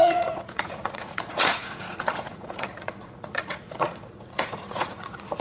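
A cardboard Funko Pop window box being handled and opened and its clear plastic insert pulled about, making scattered crinkles, taps and rustles.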